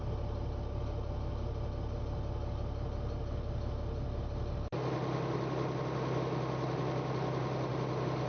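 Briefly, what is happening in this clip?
Caterpillar 3126B six-cylinder diesel idling steadily, running strong after its injection actuation pressure control valve was replaced.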